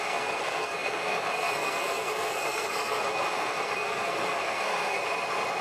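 Manual lathe running steadily at 720 rpm spindle speed, with a constant high whine, while a carbide insert fed by the compound cuts a chamfer on the spinning part.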